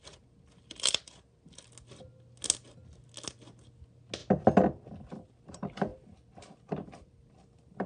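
Stiff, slightly overactivated slime with foam beads being stretched, squished and pressed into a glass bowl by hand: a run of irregular sticky crackles and tearing pops, loudest in a cluster about four seconds in.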